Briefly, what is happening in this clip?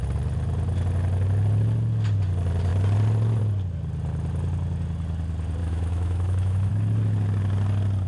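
Rock-crawler buggy engine revving up and down in repeated swells as it climbs a steep dirt slope.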